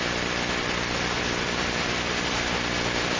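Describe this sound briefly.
Steady helicopter noise: an even hiss over a low droning hum, with a faint high steady whine.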